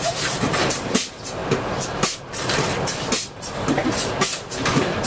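Subway train running, the car rattling and clattering loudly on the tracks, with a guitar being strummed over it.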